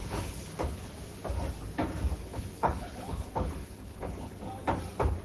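A dozen or so sharp clicks and knocks of kitchen containers and utensils being handled, over a steady hiss.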